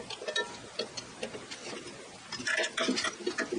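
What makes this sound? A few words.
hardware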